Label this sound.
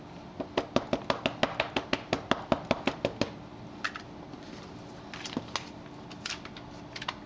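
rubber stamp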